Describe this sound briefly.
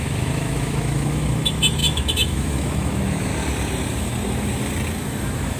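Steady low rumble of idling engines and passing street traffic heard from inside a stopped truck's cab, with a vehicle horn tooting.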